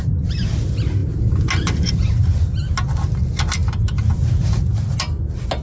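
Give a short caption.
Socket ratchet clicking in short runs as bolts on a motorcycle engine's cam-cover area are turned, with light metal clinks of tools and fasteners, over a steady low rumble.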